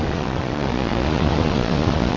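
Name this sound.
ocean surf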